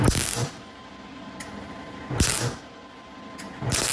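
MIG welder laying tack welds on a thin sheet-steel patch panel: three short crackling bursts of the arc, each under half a second and about a second and a half apart, each starting sharply.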